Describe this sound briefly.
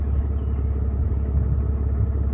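Pickup truck driving on a dirt road, heard from inside the cab as a steady low engine and road hum.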